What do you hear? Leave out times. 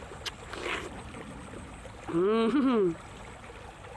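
Wet chewing and slurping of juicy watermelon, with scattered lip smacks and mouth clicks.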